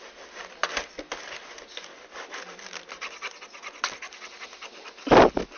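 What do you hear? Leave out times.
Cat scratching and batting at a cardboard cereal box: rapid crackling and scratching of cardboard.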